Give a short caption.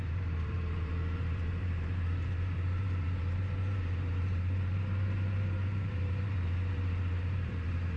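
Tractor engine running steadily: a constant low drone with a faint whine above it, no change in speed.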